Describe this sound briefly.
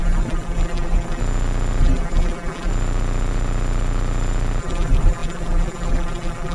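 Homebuilt Hummingbird helicopter's engine and rotor in cruise flight, heard inside the cabin: a steady, unchanging drone with a rapid fine flutter and a thin high whine on top.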